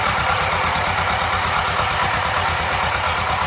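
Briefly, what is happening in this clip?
An engine idling steadily with a low, fast, even throb.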